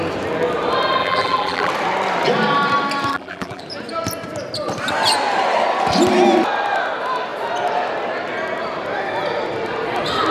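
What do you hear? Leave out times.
Live basketball game sound in a large gym: a ball dribbling and bouncing on the hardwood, sneakers squeaking in short chirps, and players' and spectators' voices calling out, all echoing in the hall.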